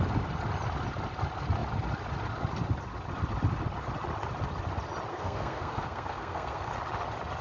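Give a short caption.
Engine of a moving road vehicle running steadily, heard from on board, with wind and road noise.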